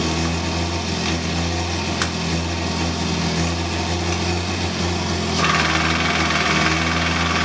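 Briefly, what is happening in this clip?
1972 Triumph GT6 Mk3's straight-six engine idling steadily, heard from over the gearbox, which is making a noise the owner cannot identify.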